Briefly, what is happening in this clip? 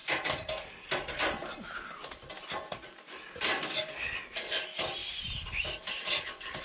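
Irregular metallic clanks and knocks from an aluminium extension ladder as a person climbs down it, gloved hands gripping the rails and feet stepping on the rungs.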